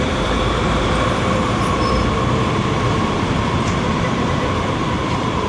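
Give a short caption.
Street noise: a steady rumble of moving traffic.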